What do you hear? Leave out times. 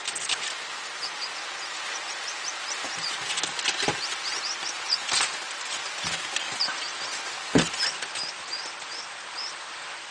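Two-day-old pheasant chicks peeping: runs of short, high cheeps over a steady hiss, with a few sharp taps scattered through.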